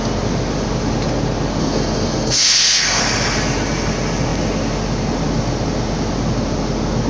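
A short, loud hiss of compressed air escaping at a train's brake-pipe hose coupling, about two and a half seconds in, fading over a second. Under it runs the steady rumble of an idling locomotive.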